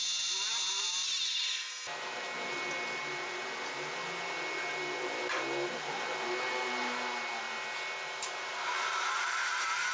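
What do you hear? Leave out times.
Metal lathe running.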